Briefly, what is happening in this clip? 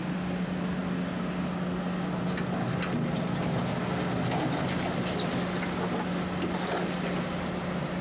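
Volvo EC480D excavator's six-cylinder diesel engine running under hydraulic load, its tone shifting as the boom and bucket work.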